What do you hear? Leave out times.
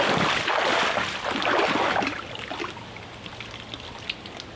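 A net scooped through a shallow, muddy stream.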